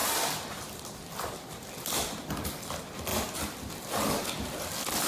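Cardboard and brown packing tape being torn and ripped apart by hand: a series of short tearing, crackling bursts, a sharp one a little over one and a half seconds in and a longer run of them near the end.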